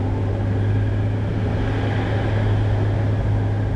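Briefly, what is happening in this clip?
A steady low machine hum that holds at an even pitch and level throughout.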